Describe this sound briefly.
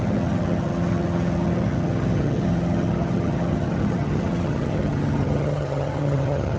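Fresh Breeze paramotor engine and propeller running steadily.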